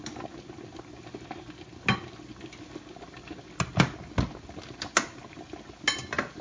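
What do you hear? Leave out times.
Thick creamy sauce simmering and bubbling in a skillet.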